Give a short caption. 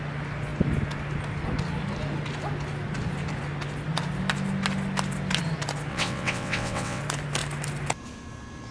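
Footsteps on a gravel lot clicking over a steady low hum.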